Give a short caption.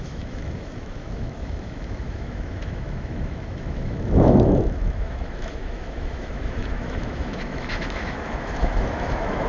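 Wind buffeting the microphone of a camera mounted on a moving bicycle, over a steady rumble of tyres on cracked asphalt with scattered light rattles from the bike.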